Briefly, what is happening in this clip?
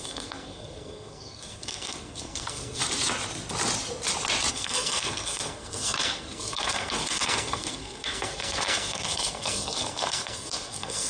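A square sheet of paper being folded and creased by hand into an origami crane: irregular crisp rustles and crackles.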